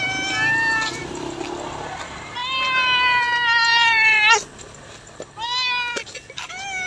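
Hungry stray tabby cat meowing repeatedly for food: two long, drawn-out meows, the second the loudest, then three shorter meows near the end.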